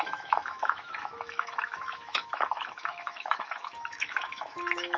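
Chicken pieces deep-frying in hot oil in a steel wok, a steady sizzle full of crackles and pops, as hot oil is ladled back over them.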